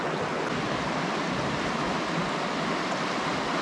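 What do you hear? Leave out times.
Metolius River running over a shallow riffle.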